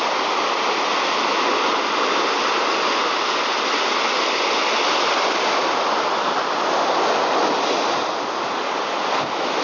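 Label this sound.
water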